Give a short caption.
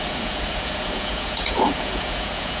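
Computer mouse clicks.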